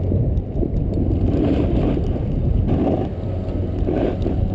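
Snowboard sliding over snow with wind buffeting the microphone: a steady low rushing that swells and eases a few times.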